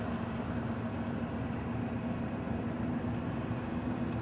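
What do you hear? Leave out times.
Engine and road noise heard from inside a moving vehicle.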